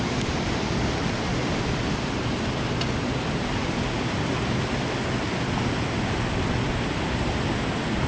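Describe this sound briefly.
Steady rush of a waterfall pouring into a lake.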